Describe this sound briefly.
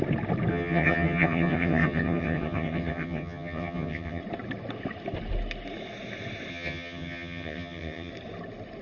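Scuba exhaust bubbles gurgling and rumbling past an underwater camera.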